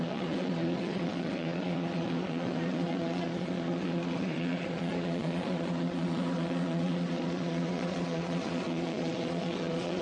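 A 1.5-litre class racing hydroplane's engine running flat out at high, steady revs as the boat speeds across the water, with a hiss of spray over it.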